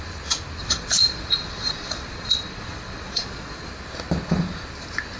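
Small metal parts of a brake master cylinder clicking and tapping together as it is worked on by hand: half a dozen separate sharp clicks, the loudest about a second in with a short ring after it, then a duller knock a little past the middle.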